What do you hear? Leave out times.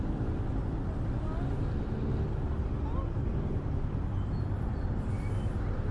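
Motor scooter engine running while riding, under heavy wind rumble on the helmet-camera microphone: a steady, unbroken low noise.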